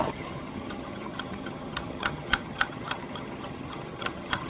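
Plastic mixing stick clicking and scraping against a small metal tin lid while stirring two-part epoxy: a run of faint, irregular clicks with a short pause in the middle.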